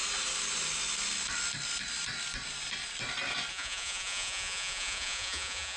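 Hammer striking a steel exhaust pipe: a run of about seven sharp metallic taps starting about a second in, then two more near the end, over a steady background hiss.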